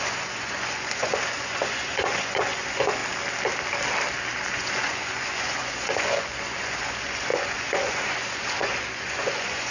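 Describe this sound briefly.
Shrimp sizzling in a reducing coconut-water and honey sauce in a nonstick frying pan, with a wooden spatula knocking and scraping against the pan as they are stirred.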